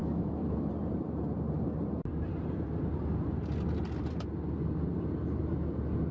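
Steady, loud cabin noise of an Airbus A320 in cruise, with a deep, even rush of engine and airflow. There is a momentary dropout about two seconds in, and a brief cluster of faint clicks about three and a half seconds in.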